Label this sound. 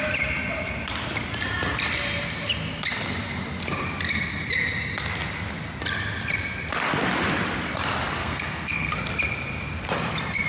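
badminton rally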